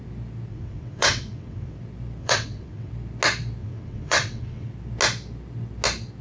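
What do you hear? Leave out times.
Two plastic markers tapped together at the open end of a tube.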